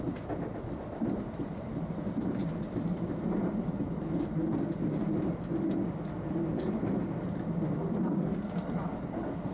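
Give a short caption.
227 series electric train running between stations.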